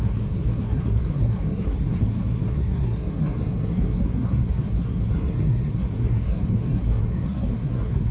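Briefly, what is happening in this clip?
Sound Transit Sounder commuter train running along the track, heard from inside the passenger car: a steady, even rumble of the train's motion and wheels on rail, with a faint steady whine above it.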